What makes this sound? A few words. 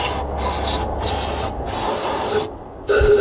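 aerosol spray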